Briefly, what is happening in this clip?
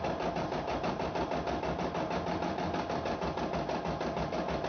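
CNY E960 computerized embroidery machine stitching steadily at a fast, even rate, its needle mechanism running without pause as the hoop carries the fabric through the design.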